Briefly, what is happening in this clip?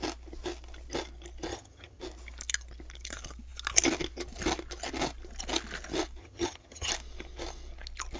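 Potato chips being bitten and chewed: a run of irregular, crisp crunches.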